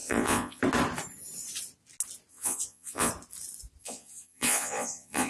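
Wooden spatula stirring and scraping a wet mix of rice and mashed dal around a non-stick pan in irregular strokes, with one sharp tap about two seconds in.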